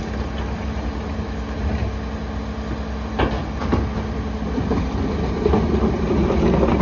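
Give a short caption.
Rear-loader garbage truck idling while plastic wheeled carts are tipped by hand into its hopper, with sharp knocks as the carts bang against the hopper edge.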